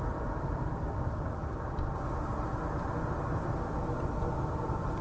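A steady low rumble with faint, even humming tones above it.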